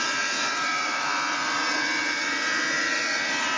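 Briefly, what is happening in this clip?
Thickness planer running under load as boards pass through it, a loud, steady whine of several tones.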